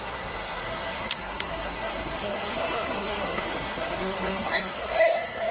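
A ČD class 380 electric locomotive running slowly as a light engine, with a steady electric whine. It gives a brief horn toot about four and a half seconds in.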